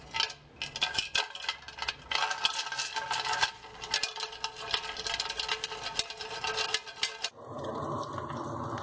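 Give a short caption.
Loose rust and debris rattling and scraping inside the steel fuel tank of a British Seagull outboard as it is shaken, the empty tank ringing with each jolt.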